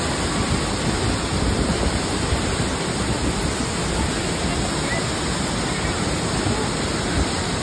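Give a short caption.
Waterfall plunging into a churning pool: a loud, steady rush of falling water.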